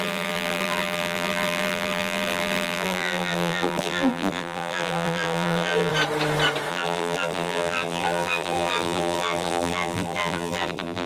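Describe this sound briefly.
Starter on a Stinson L-1's Lycoming radial engine winding up with a rising whine that levels off and holds steady.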